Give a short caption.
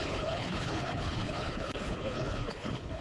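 Sur Ron Ultra Bee electric dirt bike riding along: the motor's whine wavers up and down with the throttle, over a steady low rumble and scattered knocks and rattles from the bike on rough ground.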